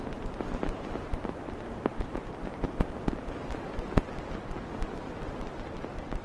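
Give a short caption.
Rain falling steadily.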